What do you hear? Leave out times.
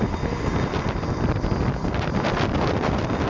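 Heavy wind buffeting the microphone aboard a moving fishing trawler, over the boat's engine.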